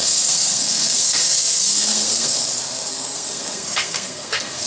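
Hot oil in a large karahi sizzling and hissing as freshly added water meets the browned onions and chicken while a slotted spatula stirs them. The hiss swells about a second in, then eases, and near the end the spatula clicks sharply a few times against the pan.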